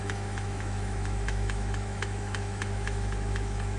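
Steady low hum of a running pump, with light, irregular ticks about three times a second.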